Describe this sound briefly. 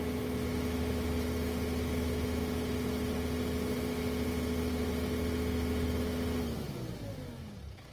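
John Deere 4052 compact tractor's diesel engine running steadily with the backhoe attached.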